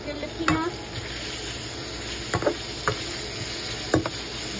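Ground pork stir-fry sizzling in a frying pan while a metal slotted turner stirs it, with a few sharp scrapes and clacks of the turner against the pan.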